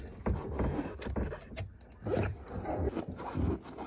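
Socket wrench with an extension working a nut on a boat engine's starter motor: a run of metal clicks and scrapes, with a few duller knocks.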